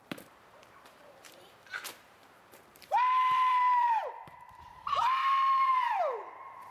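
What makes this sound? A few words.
basketball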